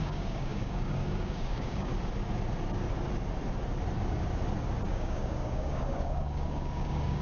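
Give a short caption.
Race truck's turbo-diesel engine running hard at racing speed, heard from inside the cab, its note rising and falling with throttle and gear changes.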